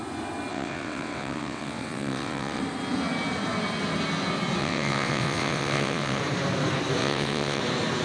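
Engines of a twin-engine jet airliner passing low overhead: a steady rumble with a faint whine above it, growing louder about three seconds in.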